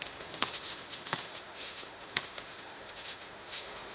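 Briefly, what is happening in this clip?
Sounds of a basketball game: players' footsteps and shuffling shoes on the court, with irregular sharp knocks of the ball bouncing.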